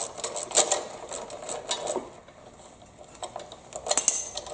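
Hand ratchet clicking in short irregular runs, with light metal clinks of the tool and screws, as screws are worked loose on a Kohler Command engine's sheet-metal cover. The clicking goes quiet for about a second in the middle, then a few more clinks near the end.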